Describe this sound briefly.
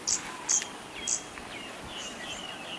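Birds calling.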